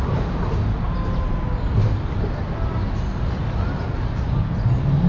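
City street ambience: a steady rumble of traffic with passers-by talking.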